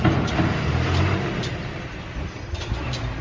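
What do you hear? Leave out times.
Dump truck's diesel engine rumbling as the truck drives off down a dirt track, gradually fading, with scattered sharp clicks and rattles.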